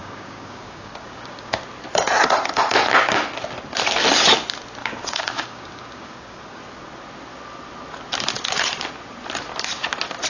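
Plastic packaging of a DIY candy kit crinkling as it is handled, in two spells of rustling: a louder one starting about one and a half seconds in and another about seven and a half seconds in.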